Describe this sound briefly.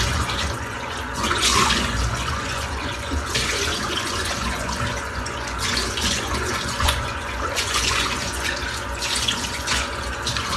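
Bathroom tap running into a sink, with uneven splashes as water is cupped up to rinse a freshly shaved head and face.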